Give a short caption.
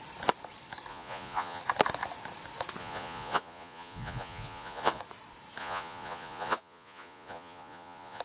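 A continuous high-pitched shrilling chorus of summer cicadas, its loudness jumping up and down abruptly several times, with a few scattered sharp clicks.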